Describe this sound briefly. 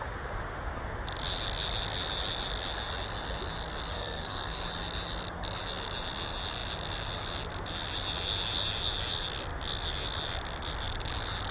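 Fly reel's click-and-pawl drag ratcheting in long buzzing runs while a hooked trout is played. The runs stop and start abruptly.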